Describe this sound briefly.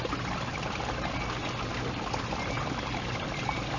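A steady rushing noise like running water.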